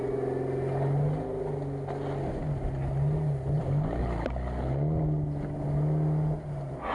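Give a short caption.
Off-road SUV engine running and revving while the vehicle drives through deep mud.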